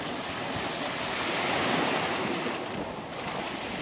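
Surf washing on the beach: a steady rush of waves that swells about a second in and eases again.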